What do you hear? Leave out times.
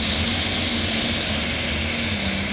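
Turbocharged diesel super stock pulling tractor under full throttle through a pull, a loud steady roar with a high whine on top. The engine pitch wavers up and down as it works against the load.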